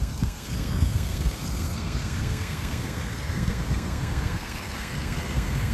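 Splash-pad fountain jets spraying up and splattering onto wet paving: a steady hiss like rain, over a low, uneven rumble.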